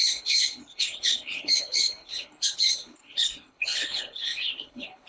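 Caged songbirds chirping: a quick run of short, high chirps, about three a second.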